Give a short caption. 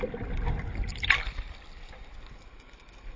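Sea water sloshing around a camera held at the water's surface: a muffled low wash while it is under water.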